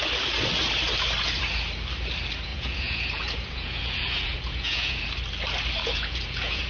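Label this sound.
pool water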